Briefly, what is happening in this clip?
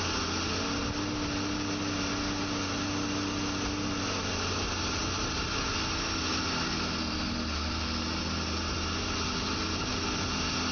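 Four-wheel drive's engine running as it climbs a dirt track, its note shifting up and down, with tyre and wind noise.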